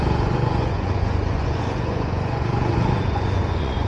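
Steady road noise from a moving vehicle in city traffic: an even low rumble with a hiss over it.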